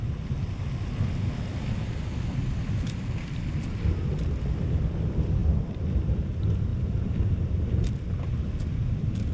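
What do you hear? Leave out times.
Wind buffeting the camera's microphone: a steady rumbling rush.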